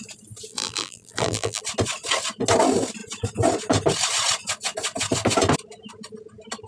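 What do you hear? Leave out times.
Wooden spatula scraping and knocking against a frying pan in irregular strokes while gram flour is stirred and roasted in a little oil.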